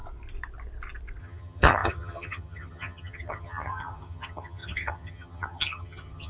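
Close-miked chewing of soft mango and dragon fruit jelly: irregular wet squishes and mouth clicks, with a louder smack about one and a half seconds in.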